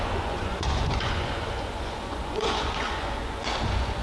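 Badminton rally: sharp cracks of racket strings hitting a feather shuttlecock, about five in all, roughly a second apart, over the low hum of an arena.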